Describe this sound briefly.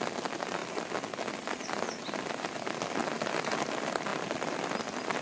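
Heavy rain falling steadily on waterlogged ground, a dense even hiss of countless drops.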